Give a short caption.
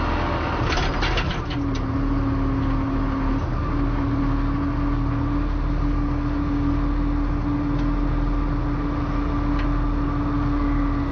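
Heavy farm machinery running steadily with a deep, constant hum, and a few sharp clicks and knocks now and then.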